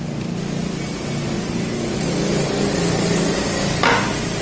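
A steady low mechanical hum, engine-like, swelling slightly toward the middle, with one sharp click about four seconds in.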